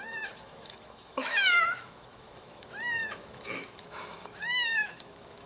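Young kitten meowing four times, high-pitched mews each arching up and down; the second is the longest and loudest and falls in pitch.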